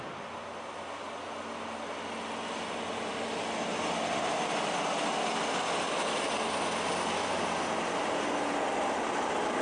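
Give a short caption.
Transport for Wales diesel multiple unit approaching and running alongside the platform.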